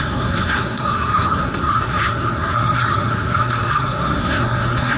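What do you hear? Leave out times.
Lathe running steadily with a pool cue spinning in it, while 800-grit sandpaper is held against the Kamui Black soft leather tip and ferrule, making a scraping, rubbing sound with many small irregular ticks over the motor's hum.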